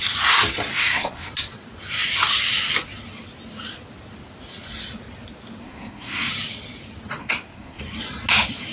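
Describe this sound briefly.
Hands rubbing and sliding over folded paper to crease the folds flat: a series of short papery swishes.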